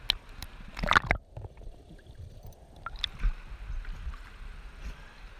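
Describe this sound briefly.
Water sloshing and gurgling around the camera, with a low rumble and irregular knocks and clicks as a spearfisher moves through a river.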